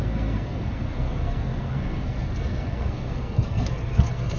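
Steady low hum of an idling car engine heard from inside the cabin, with a few light clicks and rattles in the second half.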